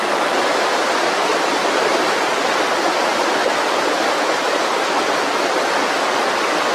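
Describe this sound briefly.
Mountain river rushing: a steady, even sound of flowing water.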